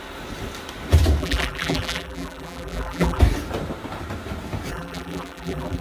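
A large dog thudding and scrabbling as it jumps about on and off a fabric sofa and floor cushion, with a run of heavy thumps between about one and three and a half seconds in. A steady whir runs underneath, from a robot vacuum running on the floor.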